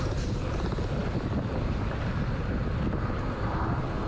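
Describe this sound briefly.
Wind buffeting the microphone of a chest-mounted action camera on a mountain bike riding downhill, over the steady rumble of knobby tyres rolling on loose dry dirt, with small scattered rattles from the bike.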